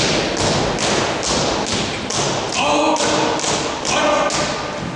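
Marching footsteps of a four-person color guard, dress shoes striking a hard floor in unison at about two steps a second, each step echoing in a large hall.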